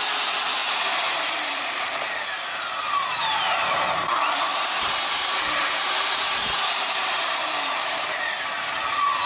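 Electric miter saw (chop saw) running and cutting 2x2 wooden strips, its whine falling in pitch several times, with a sharp click about four seconds in.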